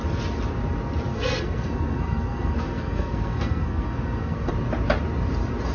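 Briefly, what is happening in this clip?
Foam RC airplane parts and plastic packaging being handled on a table.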